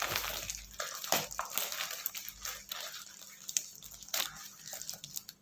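Plastic packaging crinkling and tearing as a parcel is unwrapped by hand, in irregular crackles and rustles.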